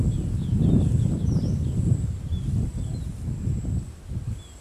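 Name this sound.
outdoor ambience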